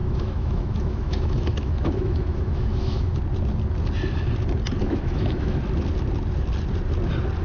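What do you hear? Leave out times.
Wind rumbling on the microphone while a race bicycle is ridden at speed, the bike rattling with frequent small clicks and knocks.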